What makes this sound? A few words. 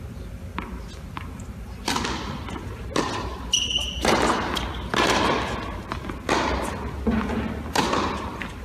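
tennis ball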